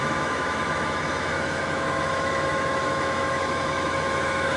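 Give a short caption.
HDPE pipe extrusion line machinery running: a steady mechanical drone with several held whining tones from its motors.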